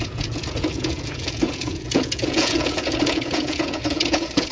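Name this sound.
toy ride-on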